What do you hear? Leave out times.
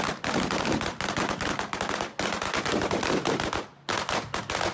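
Strings of firecrackers going off in a rapid, unbroken rattle of sharp bangs, with a few momentary breaks in the chain.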